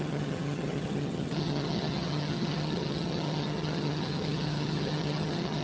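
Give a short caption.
Douglas DC-3's radial piston engines running steadily, heard from inside the cabin as a low drone.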